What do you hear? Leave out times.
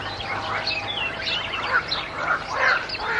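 Many small birds chirping at once, a dense, continuous chatter of short calls.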